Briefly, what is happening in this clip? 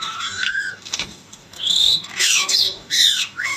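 Indian ringneck parakeet squawking and chattering in repeated bouts of short, high calls that sweep up and down in pitch, with brief pauses between bouts.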